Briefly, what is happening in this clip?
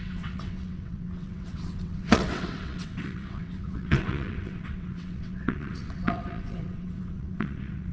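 Tennis balls being served and bounced on an indoor hard court.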